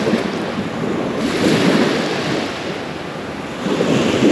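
Gulf surf breaking and washing up a sandy beach, the rush of water swelling three times: at the start, around two seconds in and near the end.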